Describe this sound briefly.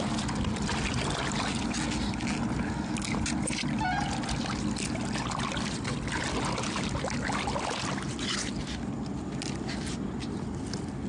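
Water sloshing and dripping as a fishing net is hauled in by hand over the side of a small craft, with scattered knocks and rustles of net and fish being handled. A steady low hum runs underneath.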